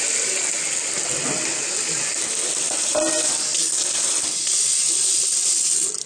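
Water running steadily from a tap into a stainless steel kitchen sink, stopping suddenly near the end.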